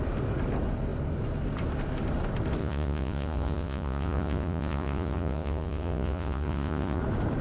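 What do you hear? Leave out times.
A motor vehicle's engine running steadily while driving on a gravel track, with tyres crunching on the stones.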